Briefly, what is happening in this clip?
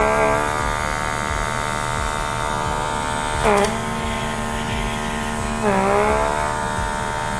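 Small battery-powered pore suction vacuum (blackhead remover) running with a steady electric hum. Several times its pitch briefly sags and recovers as the nozzle grips and releases the skin of the nose.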